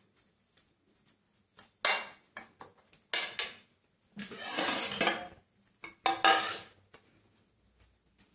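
Two metal spoons scraping and clinking against a glass bowl as chicken pieces are tossed in a dry flour and biscuit-crumb coating. Light ticks at first, then four louder scraping passes between about one and a half and six and a half seconds in.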